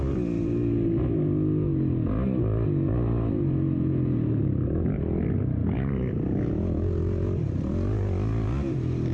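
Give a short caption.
Off-road racing motorcycle engine, recorded on board, revving up and falling back again and again as the rider accelerates, shifts and brakes through the course. There are stretches of rushing hiss on top.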